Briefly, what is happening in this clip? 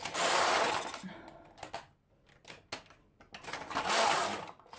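Passap Duomatic 80 knitting machine, its carriage pushed across the needle beds.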